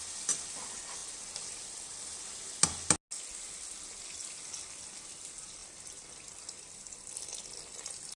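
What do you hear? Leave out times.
Curry of potato and vegetable chunks sizzling in a nonstick frying pan, with a slotted spatula clicking against the pan as it is stirred. The sound drops out briefly a few times.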